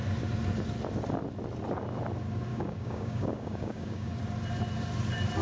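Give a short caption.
Union Pacific diesel freight locomotives drawing near and passing with a steady low engine drone.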